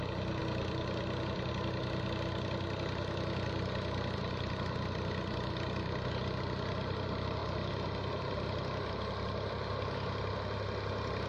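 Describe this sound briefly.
Tractor's diesel engine running steadily while puddling a flooded paddy field, with an even, unchanging drone.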